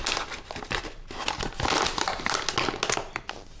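Irregular crinkling and rustling of flour packaging as a quarter cup of oat flour is scooped out and added to the mixing bowl.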